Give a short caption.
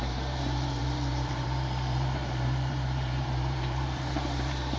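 Liebherr 900 wheeled excavator's diesel engine running steadily under digging load.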